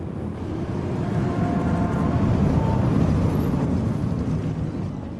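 Harley-Davidson motorcycles' V-twin engines running as the bikes ride past, the sound building to a peak midway and then fading away.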